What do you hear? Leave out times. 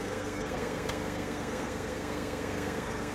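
A sharp click and some handling noises.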